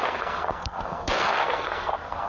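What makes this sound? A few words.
pistol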